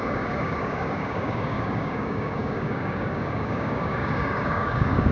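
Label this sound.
dredger engine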